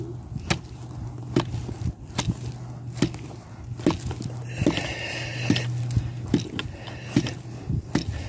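A wooden peg being knocked into a sap tap hole in a birch trunk, wood striking wood in steady, evenly spaced knocks a little under a second apart, plugging the hole to stop the sap running.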